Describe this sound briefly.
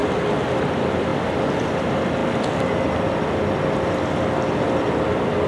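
Steady drone of a small container ship's machinery heard across the water, with a faint constant tone in it. It is mixed with wind and water noise.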